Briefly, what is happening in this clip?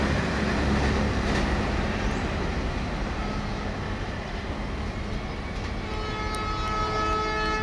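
A diesel locomotive rumbles on its approach.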